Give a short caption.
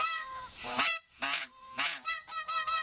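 Canada goose honks and clucks, many short calls in quick runs, going on throughout.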